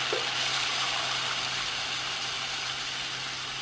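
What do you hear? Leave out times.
Hot water from a kettle poured into a pan of sautéed rice, onion and pine nuts, sizzling and hissing as it hits the hot oil.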